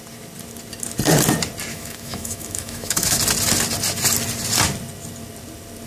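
Pet rats eating sweetcorn kernels from a bowl and moving about on newspaper: a loud crinkling rustle about a second in, then a couple of seconds of crackling and crunching that ends in a sharp rustle near five seconds.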